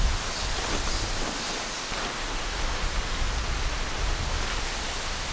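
Tent fabric rustling and flapping as a pop-up tent is unfolded and raised by hand, over a steady, even hiss of outdoor background noise.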